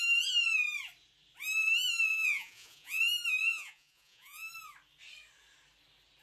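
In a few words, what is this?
cat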